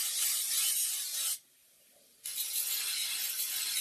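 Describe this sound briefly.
Steel cleaver blade, forged from a Soviet torsion bar, ground on a bench grinder's abrasive wheel.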